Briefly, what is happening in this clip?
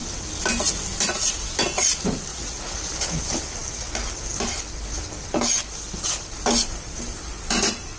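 Metal spoon scraping and knocking against a frying pan in irregular strokes as tuna and diced onion are stirred, over a steady sizzle of frying oil.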